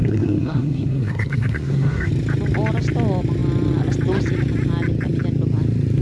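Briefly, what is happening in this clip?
Indistinct voices of people talking, off and on, over a steady low rumble.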